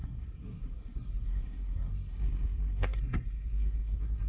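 Low, steady rumble of a moving car's engine and tyres heard from inside the car, with two short clicks about three seconds in.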